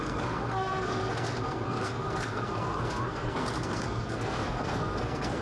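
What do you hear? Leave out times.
Narrow-gauge Kurobe Gorge Railway train running, heard from an open-air passenger car: a steady low rumble of wheels on the rails.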